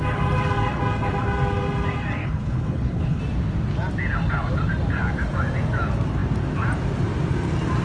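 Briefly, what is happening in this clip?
Street traffic keeps up a steady low rumble of engines.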